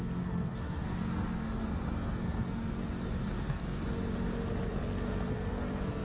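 Honda CBR500R's parallel-twin engine running steadily at road speed, with wind and road noise rushing past.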